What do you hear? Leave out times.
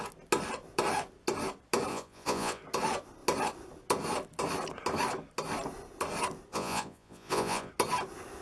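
A fine flat hand file rasping back and forth across the steel tip of a flat-blade screwdriver clamped in a vise, knocking off the rounded, worn end to square the blade again.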